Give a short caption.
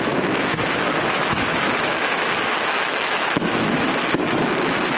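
Fireworks display: a dense, continuous crackling and popping of bursting aerial shells.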